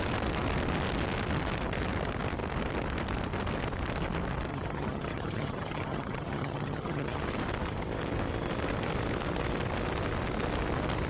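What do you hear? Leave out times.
Motorcycle engine running while riding at speed, with wind rushing loudly over the microphone.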